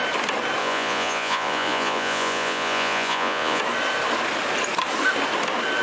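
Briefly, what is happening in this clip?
S12T-L automatic screw-fastening machine running: a steady mechanical hiss and clatter with scattered clicks.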